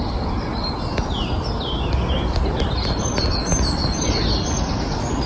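Small birds singing, with many short high chirps and downward-sweeping notes repeating, over a faint steady low rumble.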